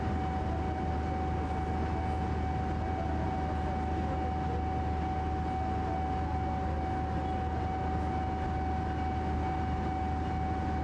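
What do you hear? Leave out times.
Diesel-electric locomotive engine running as the locomotive moves slowly, a steady low drone with an unchanging high whine over it.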